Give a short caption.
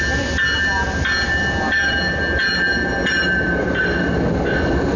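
MBTA commuter rail train pulling into a station platform and rolling slowly past, its bilevel coaches running over the rails.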